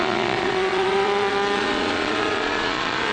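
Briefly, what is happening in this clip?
Ford GT40 Mk1's V8 racing engine heard from inside the cockpit under full throttle.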